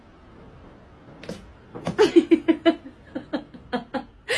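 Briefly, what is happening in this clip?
People laughing in short bursts.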